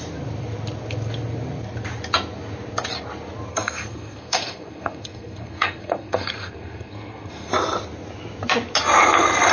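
Metal spoon stirring a wet sauce in a ceramic bowl and clinking against its side. Single sharp clinks come every second or so from about one and a half seconds in, then a quick run of scraping and clinking near the end.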